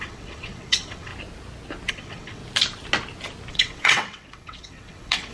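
Cooked Dungeness crab shell being cracked and picked apart by hand: irregular sharp cracks and clicks, the loudest about four seconds in and near the end.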